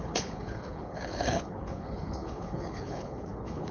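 Chef's knife cutting and scraping against a wooden cutting board while trimming fat from a beef steak: a light tap about a third of a second in, then a short scrape around a second and a half, over steady low background noise.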